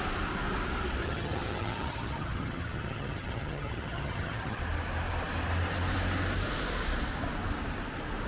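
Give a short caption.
Road traffic on wet pavement.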